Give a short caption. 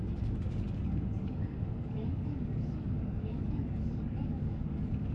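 Isuzu Erga Mio city bus (PDG-LR234J2) diesel engine running as the bus drives.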